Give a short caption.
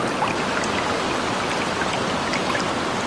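Steady rush of water from a waterfall and its river, with small splashes and drips ticking over it here and there.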